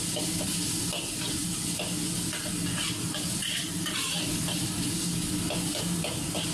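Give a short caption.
Minced pork and red chili sizzling in a wok while a metal spatula stirs them, with frequent short scrapes and clinks of the spatula against the wok. A steady low hum runs underneath.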